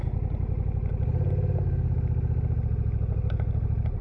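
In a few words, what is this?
motorcycle engine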